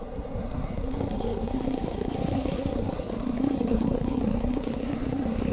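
Bajaj Pulsar NS200's single-cylinder engine running steadily at cruising speed, heard from the rider's own bike, with wind buffeting the microphone.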